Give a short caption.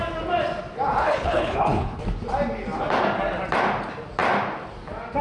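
Men's voices calling out around a boxing ring in a large, echoing hall.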